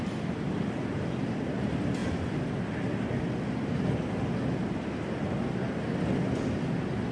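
Schrauwen bare-root tree grading machine running: a steady mechanical rumble from the conveyor line, with faint clicks now and then.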